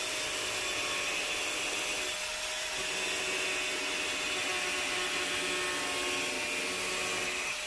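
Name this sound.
angle grinder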